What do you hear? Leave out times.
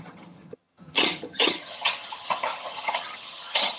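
A brief whir of a small motor.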